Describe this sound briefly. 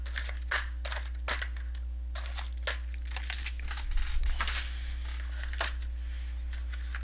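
Wrapping being torn and crinkled as a sealed box of baseball cards is opened.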